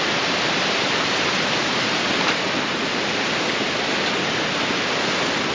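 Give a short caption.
Steady rush of flowing water, an even noise with no distinct events.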